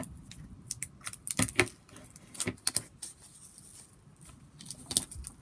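Clear sticky tape and a card shape being handled and pressed around a tinsel pipe cleaner: scattered small clicks and crackles, a few louder ones about one and a half, two and a half and four and a half seconds in.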